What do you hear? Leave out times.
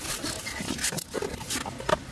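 Irregular rustling, scraping and scattered knocks of handling noise.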